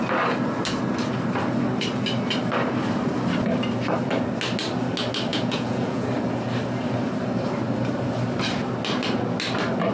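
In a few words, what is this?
knife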